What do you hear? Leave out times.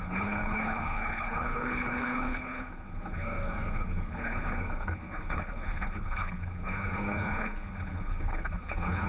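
BMW 328is straight-six engine run hard at wide-open throttle, heard from inside the cabin. It climbs in pitch and drops back at each gear change, over and over. The exhaust is disconnected at the midpipe.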